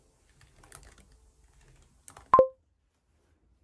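Typing on a laptop keyboard: soft, uneven key clicks. About two and a half seconds in, a single short, loud beep.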